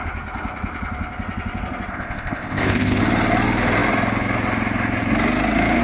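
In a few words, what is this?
sawmill engine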